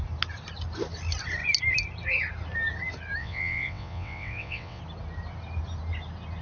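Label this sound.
bird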